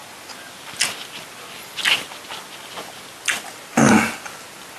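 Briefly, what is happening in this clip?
Close-up mouth sounds of a man eating rice and pork curry with his hand: chewing, lip smacks and sharp clicks.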